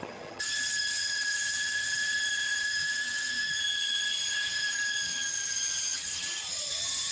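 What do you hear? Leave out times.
Handheld trim router running and cutting along the edge of a wooden slat.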